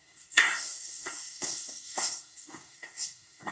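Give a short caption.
A steel ladle stirring and scraping garlic cloves frying in oil and sambar powder in a stainless steel kadai, with the masala sizzling.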